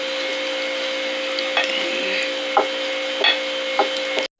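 Plastic scraper cutting through a soft steamed puto cake: about five short sharp clicks, the loudest about three and a half seconds in, over a steady hum.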